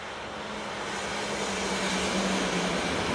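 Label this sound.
train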